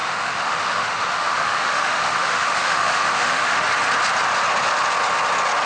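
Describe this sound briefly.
Ford tractor's diesel engine running under load with its rotary drum mowers spinning through grass, a steady mechanical noise that grows gradually louder as the tractor and mowers pass close.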